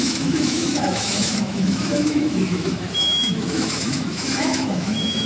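A KSC093A-18G computerized flat knitting machine running, its carriage whirring back and forth over the needle bed, mixed into the chatter of a crowded exhibition hall. A short high beep sounds twice, about two seconds apart.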